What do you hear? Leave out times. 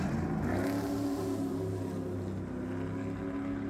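Stadium Super Trucks' V8 engines racing past on a street circuit one after another, revving and shifting, their pitch rising and falling with each pass.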